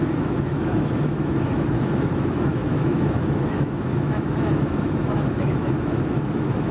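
Steady cabin noise of a Boeing 757-200 airliner descending on approach with its flaps extended, heard from inside the cabin: a constant low hum from the engines under the rush of airflow past the fuselage.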